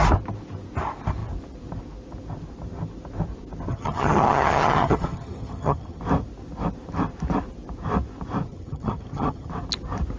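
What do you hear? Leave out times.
Graphite pencil scratching on sketchbook paper in short, light strokes, from a 2 mm lead holder with HB lead.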